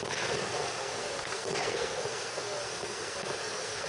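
Fireworks display: aerial shells bursting with a few spaced sharp bangs, the loudest about one and a half seconds in, over a steady background noise.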